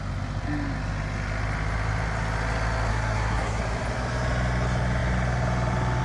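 Engine of a compact front-loader tractor running steadily close by.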